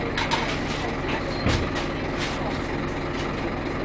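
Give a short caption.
Scania OmniLink single-deck bus heard from inside while it drives: a steady engine drone and running noise.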